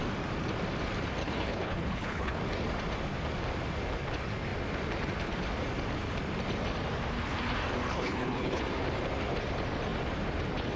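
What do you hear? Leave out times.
Wind rushing over the microphone of a GoPro mounted on a moving motorcycle, with the motorcycle's engine and tyre noise running steadily underneath.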